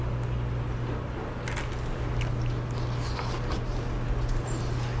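Soft rustles and a few small clicks from a hardcover picture book being handled and shown, over a steady low hum.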